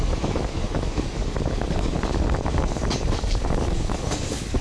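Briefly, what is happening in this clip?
Express train coach running at speed, a steady loud rumble of wheels on the rails with wind buffeting the microphone.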